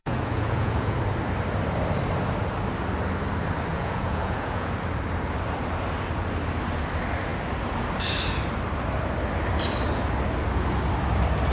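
Street traffic noise: a steady low rumble of passing vehicles, with four short sharp hisses in the last five seconds.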